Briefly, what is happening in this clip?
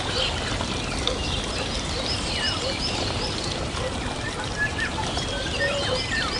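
Birdsong: many short, high chirps and twitters over a steady background hiss.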